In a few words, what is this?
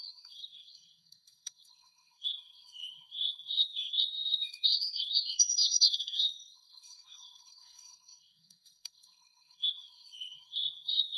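bird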